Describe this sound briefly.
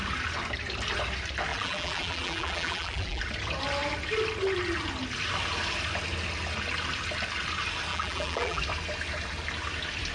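Kitchen tap running in a steady stream into a stainless steel sink, splashing over a live eel being rinsed by hand.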